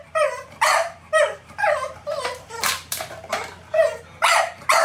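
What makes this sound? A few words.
dog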